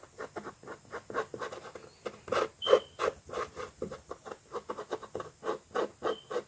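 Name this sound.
paintbrush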